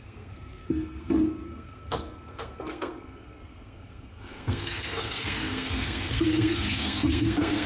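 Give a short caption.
A few light clicks and knocks as a stainless steel electric kettle is handled.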